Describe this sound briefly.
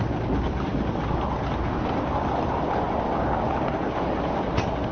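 Small-scale ride-on 2-6-0 steam locomotive working upgrade, heard close beside the boiler: a steady running noise of the engine and wheels on the track, with a few faint clicks.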